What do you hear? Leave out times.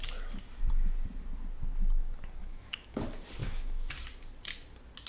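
Sealed cardboard card case being handled and turned around on a tabletop: a run of knocks, taps and scrapes.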